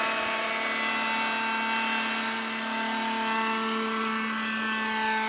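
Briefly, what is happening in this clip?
Petrol-engined Vario scale model of a Robinson R22, a radio-controlled helicopter, running with the steady whine of its engine and rotors.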